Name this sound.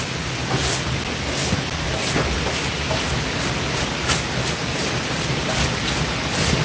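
hand brush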